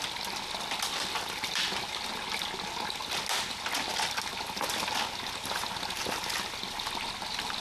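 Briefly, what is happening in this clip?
Water pouring from a bamboo pipe and trickling into a pool, over a steady background of running water.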